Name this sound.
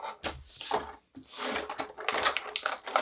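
plastic packaging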